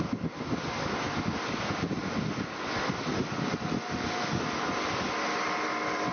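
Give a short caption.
A boat's engine running steadily under wind buffeting the microphone.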